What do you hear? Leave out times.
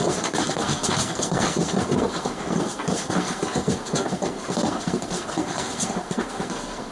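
A Siamese cat and a chihuahua puppy play-fighting on a fabric-covered couch.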